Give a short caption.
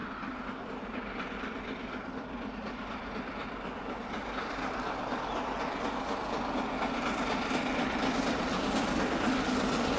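A steam-hauled passenger train approaching and passing.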